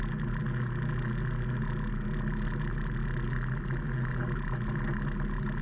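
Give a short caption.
The Rotax 800 V-twin engine of a 2019 Can-Am Maverick Trail 800 side-by-side running steadily, its drone holding an even pitch with only slight rises and dips.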